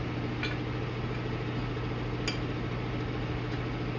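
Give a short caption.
Steady low hum of shop machinery.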